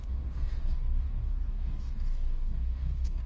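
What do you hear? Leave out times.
Car engine idling, a steady low rumble heard from inside the cabin.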